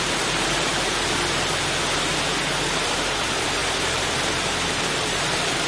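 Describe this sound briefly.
Plaza water fountain splashing: a steady, continuous rush of falling water, with a low hum that comes and goes underneath.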